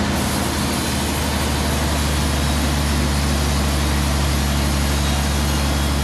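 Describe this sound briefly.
Large band sawmill running while sawing a suar wood log: a steady machine hum under a hiss from the blade.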